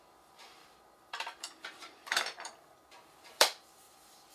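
Light clinks and scrapes of kitchen utensils and ceramic dishes, with one sharp clack about three and a half seconds in.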